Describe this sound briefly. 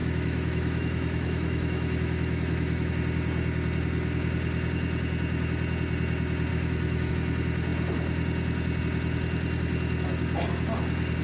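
A skid steer's engine idling steadily, with a few sharp knocks of things being handled.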